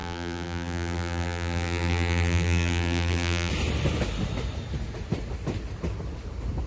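Passenger train coach running along the track, heard from the coach window: a steady low rumble of wheels on rail with scattered sharp clicks from the rail joints, louder in the first half.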